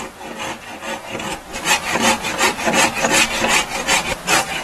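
Hand saw cutting into a dead, barkless log with quick back-and-forth strokes. The strokes start light and grow louder and firmer about two seconds in.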